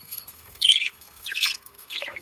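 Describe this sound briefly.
A flock of budgerigars chirping and chattering in short, high bursts.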